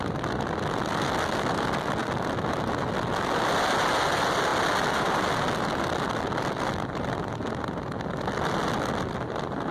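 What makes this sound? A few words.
wind noise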